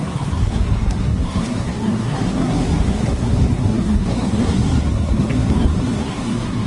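Boat motor running steadily at trolling speed, a constant hum, with wind buffeting the microphone and the wash of choppy water.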